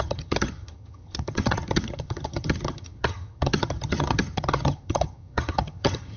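Typing on a computer keyboard: quick keystroke clicks in uneven bursts as a short sentence is typed, stopping about six seconds in.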